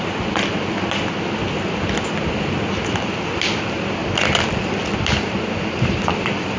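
Irregular light clicks and knocks of hard plastic as a cat paws the balls around a three-tier plastic ball-track cat toy, with a small cluster of clicks around the middle, over a steady low hiss.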